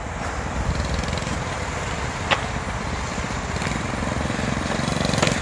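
Mega Moto 105cc mini bike's small single-cylinder four-stroke engine running at a distance, faint and steady, growing a little louder about four and a half seconds in as the bike comes closer. A single sharp tick about two seconds in.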